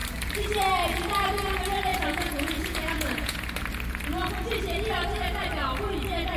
Taipei, Taiwan - Protest
Protest against nuclear power, Zoom H4n+ Soundman OKM II, Best with Headphone( SoundMap20130526- 8)
中正區 (Zhongzheng), 台北市 (Taipei City), 中華民國, May 2013